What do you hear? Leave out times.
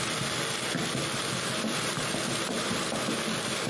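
Food sizzling as it fries in oil in a non-stick wok, with a steady hiss, while a wooden spatula scrapes and taps against the pan as it is stirred, giving scattered sharp clicks.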